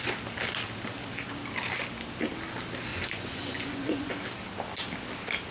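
Close-up eating sounds of fried chicken: a bite into the crispy coating, then chewing, with scattered sharp crunches and crackles.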